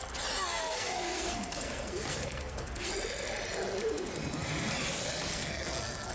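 Drawn-out, wavering moans and groans from a parasite-mutated human creature, over a low steady rumble.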